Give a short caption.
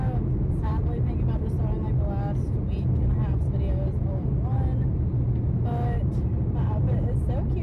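Steady low road and engine rumble inside a moving car's cabin at highway speed, with a woman's voice talking over it.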